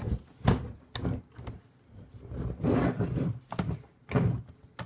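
HP EliteBook 8540p laptop being flipped over and set down on a wooden tabletop: several sharp knocks of its case, with two longer rubbing, handling sounds between them.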